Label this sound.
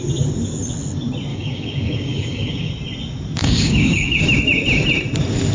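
animal call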